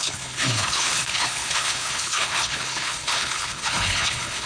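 African bush elephants walking past close by on a dirt road: irregular soft footfalls and rustling. There is a low thud about four seconds in and a louder scuff at the very end.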